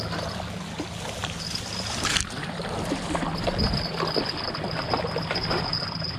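Small waves lapping and trickling against a rocky lakeshore, with a steady high-pitched tone running through it and one sharp knock about two and a half seconds in.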